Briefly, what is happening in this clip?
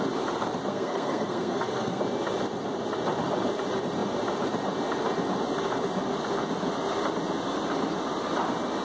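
A Roland 200 two-colour sheet-fed offset printing press running, a steady, dense mechanical clatter with fine rapid ticking.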